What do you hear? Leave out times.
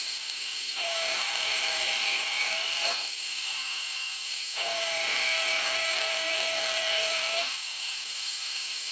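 Sieg X2.7L benchtop milling machine cutting 4140 steel with a carbide end mill under coolant.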